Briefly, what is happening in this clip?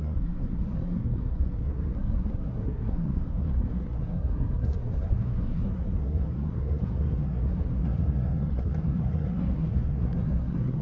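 Volvo FH540 truck's 13-litre inline-six diesel engine and road noise heard from inside the cab: a steady low drone.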